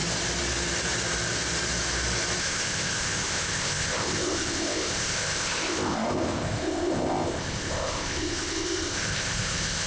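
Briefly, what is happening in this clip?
A motor-driven machine running steadily.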